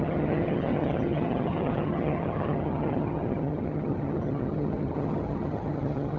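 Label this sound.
jet aircraft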